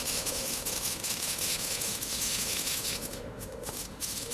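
Rapid scratching and crinkling on aluminium foil as leftover dye is stirred into UV resin on a foil palette; it thins out about three seconds in, leaving a few light clicks.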